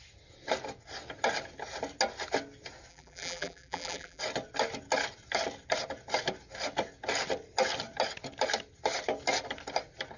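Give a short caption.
Quick, irregular clicking and knocking from hands working at the engine of a Locke reel mower.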